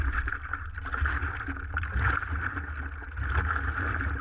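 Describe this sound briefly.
Water rushing and splashing along the nose of a stand-up paddleboard, picked up close by a board-mounted GoPro, over a low rumble.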